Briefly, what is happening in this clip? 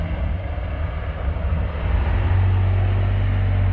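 Off-road 4x4 engines, ending with a Toyota Land Cruiser 80-series, running as the trucks creep down a steep dirt slope; the engine note drifts up and down.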